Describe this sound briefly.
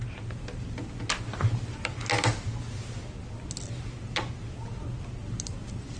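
Handling sounds in a small room: a few knocks and thuds, a stretch of rustling, and scattered light clicks from laptop keyboards, over a steady low hum.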